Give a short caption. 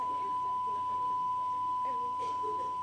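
A steady single-pitch television test-card beep.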